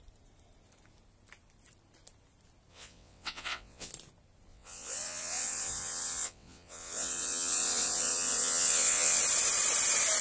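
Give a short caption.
Power drill-driver driving 30 mm screws through one OSB disc into another: three runs of the motor.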